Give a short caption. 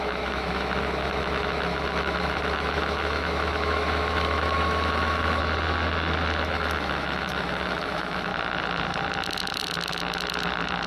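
Go-kart engine running under load on track, its pitch drifting up and down through the laps.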